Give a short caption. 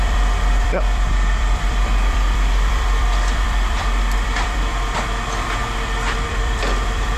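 A steady low machine hum with several constant tones, over scattered small clicks and knocks.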